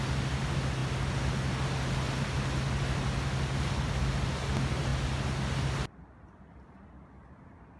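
Boat engine drone, a steady low hum under loud rushing wind on the microphone and the churn of the wake. It cuts off abruptly about five and a half seconds in, leaving quiet outdoor background.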